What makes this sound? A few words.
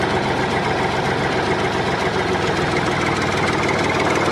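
engine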